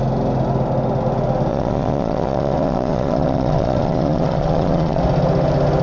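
Dirt bike engine running at a steady speed.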